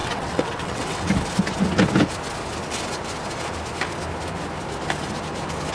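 A short cluster of light clicks and knocks about two seconds in, then a few single faint clicks, from parts and tools being handled at an engine bay, over a faint steady background.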